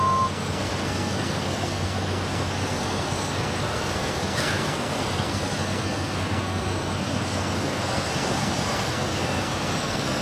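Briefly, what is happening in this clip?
Cessna 208 Caravan's PT6 turboprop engine and propeller droning steadily, heard inside the cockpit with air rushing past during the landing approach.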